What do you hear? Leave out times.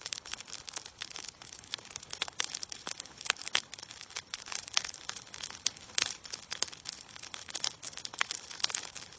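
A brush pile of branches burning, crackling and hissing.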